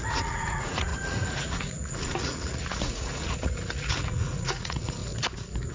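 Footsteps and rustling of someone walking through grass and brush, with irregular soft clicks and knocks, over a steady low rumble and a thin, steady high-pitched whine.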